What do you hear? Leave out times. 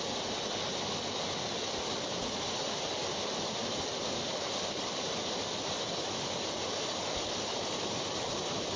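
Steady rushing of a fast mountain stream pouring over rocks and logs.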